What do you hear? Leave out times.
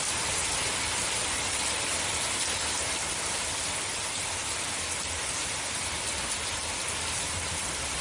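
Heavy rain falling steadily on a wet street, an even hiss of drops.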